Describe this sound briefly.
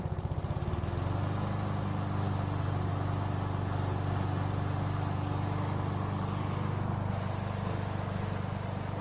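Old Montgomery Ward lawnmower's small engine running on its stock muffler just after a cold start.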